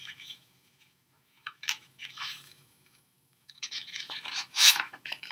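Pages of a hardcover picture book being turned and handled: faint paper rustles and a few soft clicks, the loudest rustle about four and a half seconds in.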